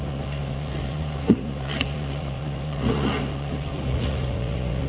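Steady electrical mains hum, with one sharp click a little over a second in.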